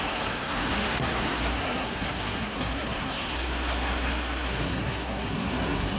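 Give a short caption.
Street traffic on a wet road: vehicles driving past with tyre hiss on the wet asphalt. A vehicle engine runs close by.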